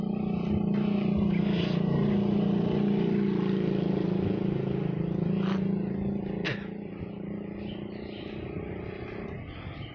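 A small engine running steadily at an even pitch, fading away near the end, with one sharp knock a little past the middle.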